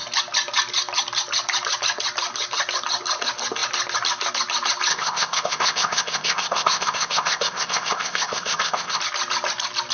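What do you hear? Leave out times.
Raw eggs being beaten with a metal spoon in a bowl.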